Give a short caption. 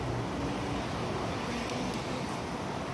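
Steady road traffic noise: cars running past on a city street.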